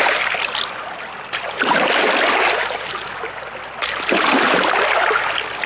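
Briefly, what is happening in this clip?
Canoe paddle strokes through calm water.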